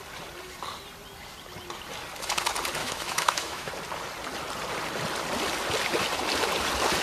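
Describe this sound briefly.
Water sloshing and splashing around an inflatable ring float as the rider paddles with his hands.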